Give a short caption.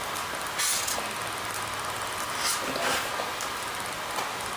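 Pencil scratching short lines on a wooden sheet, a few separate strokes.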